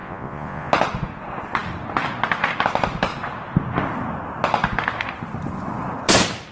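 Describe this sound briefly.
Small-arms gunfire.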